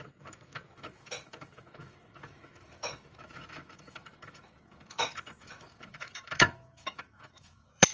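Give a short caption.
Socket ratchet wrench clicking in short runs, with clinks of the steel socket and extension, as the bolts joining the McPherson strut to the steering knuckle are undone.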